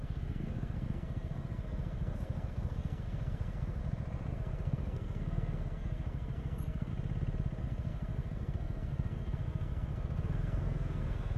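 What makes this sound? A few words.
motorcycle engine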